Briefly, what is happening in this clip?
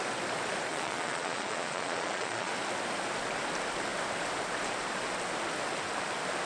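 Steady rush of stream water running into a pool.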